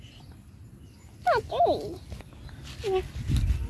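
Dog whining yelps during rough play-fighting: a couple of short, high cries that drop sharply in pitch about one and a half seconds in, and another brief one near three seconds.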